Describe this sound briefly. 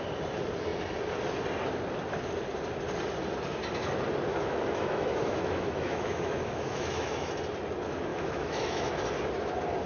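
Loaded grain hopper cars rolling past on steel rails, with a steady rumble, clickety-clack over the rail joints and a few brief wheel squeals, as the train slows to stop on the main line.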